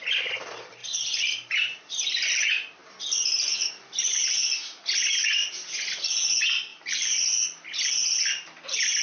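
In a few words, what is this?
budgerigar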